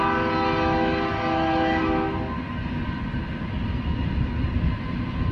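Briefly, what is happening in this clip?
Train horn sounding four blasts of one chord, long, long, short, long: the pattern of the grade-crossing signal. A train rumbles steadily beneath the blasts.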